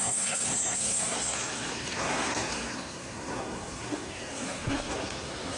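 Milk poured from a small metal pot into a plastic jerrycan, splashing, loudest in the first second and a half with a shorter pour about two and a half seconds in.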